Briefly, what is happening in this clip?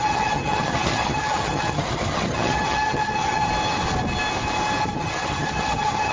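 Moving passenger train, heard from on board: a steady rumble, with a high-pitched whining tone over it for most of the time.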